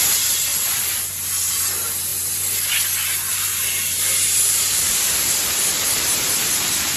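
Steady, loud hiss of pressurised hydraulic oil rushing through the valve manifold of a Skyjack SJ7127 scissor lift, over the faint hum of its idling engine.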